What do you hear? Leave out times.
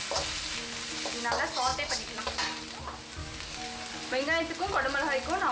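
Onions and green capsicum sizzling in hot oil in a carbon steel wok, stir-fried with a perforated metal spatula that scrapes and clatters against the pan again and again.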